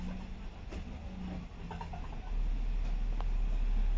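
Inside a moving city bus: engine and road noise with an on-and-off hum, then a deep rumble that gets much louder about two and a half seconds in.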